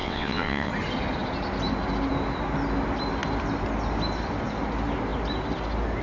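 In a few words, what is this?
birds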